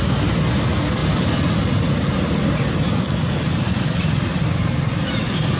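Steady low rumble of outdoor background noise, with a couple of faint ticks.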